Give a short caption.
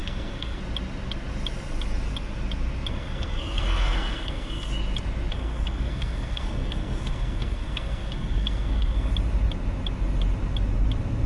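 Car cabin noise while driving: a steady low rumble of engine and road.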